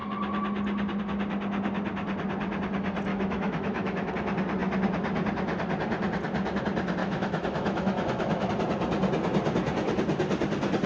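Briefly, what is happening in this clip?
LNER B1 class 4-6-0 steam locomotive approaching with a passenger train.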